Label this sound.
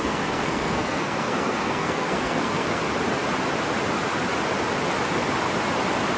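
river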